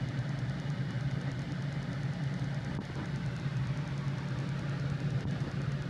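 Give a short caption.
Steady low hum with a few short, sharp clicks scattered through it.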